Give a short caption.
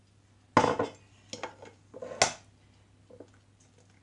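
A few sharp knocks and clinks of eggshell against stainless steel bowls and a small cup as eggs are cracked and separated.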